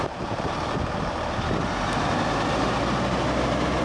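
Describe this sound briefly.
KiYa E195 diesel rail-transport train departing: engine drone and wheels running over the rails and points as it pulls out and moves away.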